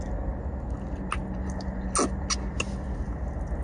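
A person eating close to the microphone: chewing with a few short crisp crunches or mouth clicks, the loudest about two seconds in, over a low steady hum.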